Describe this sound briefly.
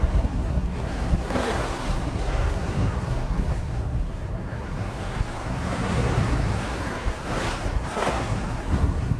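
Water rushing and splashing along the hull of a Tayana 42 sailing yacht under way, with heavy wind buffeting on the microphone.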